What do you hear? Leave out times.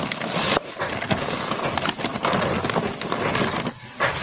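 Plastic bags rustling and crinkling as a hand rummages inside a sack.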